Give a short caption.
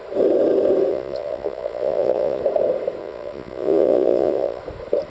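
Muffled underwater water noise picked up by a submerged waterproof compact camera.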